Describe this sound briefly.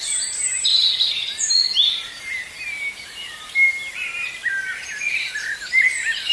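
Birds chirping: many short, quick high calls, overlapping and coming and going.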